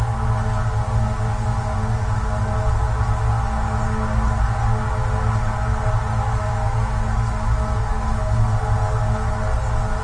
Utena, Lithuania, inside construction
small omni mics in abandoned metallic tube